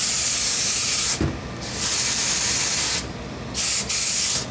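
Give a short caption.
Steam iron letting out three bursts of hissing steam.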